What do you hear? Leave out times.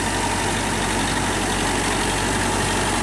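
TAFE 5900 DI tractor engine running steadily under load while pulling a rotary tiller through flooded paddy mud.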